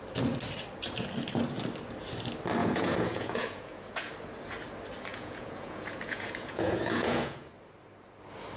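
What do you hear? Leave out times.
Brown packing tape pulled off the roll a few times, each pull loud and brief, and pressed onto a sheet of aluminium foil, with foil crinkling and handling noise in between.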